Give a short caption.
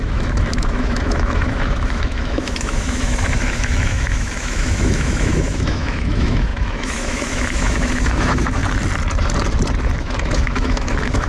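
A Kona Honzo hardtail mountain bike ridden down a rocky dirt singletrack. Knobby tyres crunch over gravel, the chain and bike rattle with a steady clatter of small clicks, and wind buffets the chest-mounted camera's microphone.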